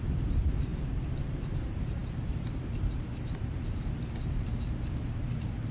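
Wind rumbling on the microphone out on open water, with faint scattered ticks throughout.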